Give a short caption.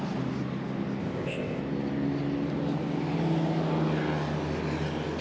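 Road traffic.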